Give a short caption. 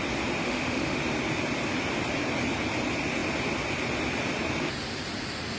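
Waterfall pouring into a plunge pool: a loud, steady rush of water.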